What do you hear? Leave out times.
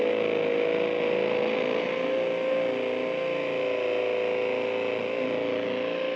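Hilti SF 6H-A22 cordless hammer drill running steadily in hammer mode on speed 2, boring a masonry bit into a concrete block.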